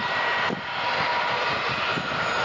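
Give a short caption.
Distant jet engine noise from a departing four-engine Airbus A380, a steady noise with faint steady whines.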